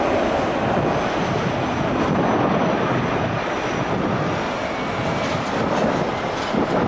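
Airbus A320-111's CFM56 jet engines running, a steady noisy roar with a hissing top.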